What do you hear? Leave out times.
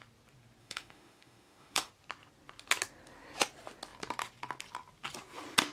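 A trading card pack being opened and handled by hand: crinkling and tearing of the wrapper, with scattered clicks and snaps from the cards.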